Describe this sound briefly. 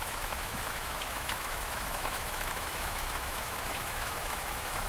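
Steady rain falling on several kinds of surfaces, with a few sharper single taps from individual drops.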